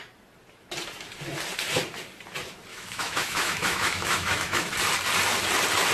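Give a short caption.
Crockery and kitchen utensils clinking and knocking as they are handled, a scattering of sharp clicks.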